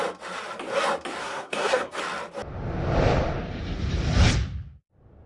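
Rhythmic rasping strokes, about two or three a second, then a longer swell of rushing noise that cuts off about four and a half seconds in.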